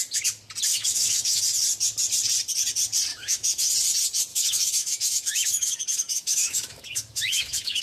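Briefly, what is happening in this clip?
A flock of budgerigars chattering.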